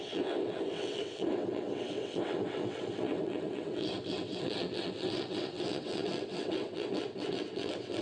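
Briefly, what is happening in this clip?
A man imitating a steam train with his mouth into a microphone.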